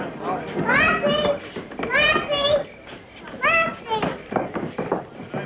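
A collie dog giving a series of short, high-pitched excited yelps and whines, several of them rising in pitch, about one a second.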